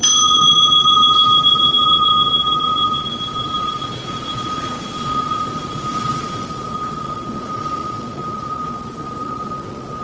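A meditation bell struck once, ringing out with a long, slowly pulsing decay that is still sounding at the end; it marks the close of the 30-minute sitting.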